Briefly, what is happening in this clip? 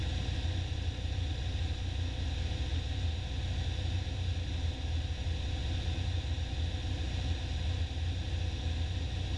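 Piper Warrior's four-cylinder Lycoming engine and propeller droning steadily in flight, heard inside the cabin.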